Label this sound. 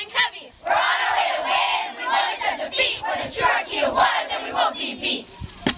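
crowd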